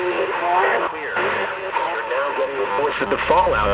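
Car radio seeking across stations: thin, crackly snatches of broadcast voices, cut off at the top like a radio speaker. A low rumble comes in about three seconds in.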